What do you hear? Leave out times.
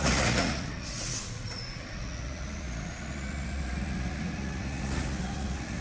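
Peterbilt 320 refuse truck with an Amrep Octo automated side-loader arm, its natural-gas engine running and revving up and down to drive the hydraulic arm as recycling carts are lifted and dumped, so the pitch rises and falls repeatedly.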